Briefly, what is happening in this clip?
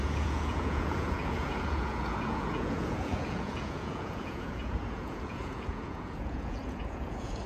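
City street traffic.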